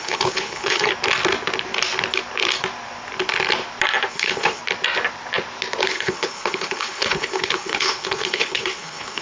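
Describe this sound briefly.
Plastic Rubik's cube pieces clicking and clattering as the cube's layers are turned and pieces are popped out and set down on a hard tabletop. Irregular sharp clicks.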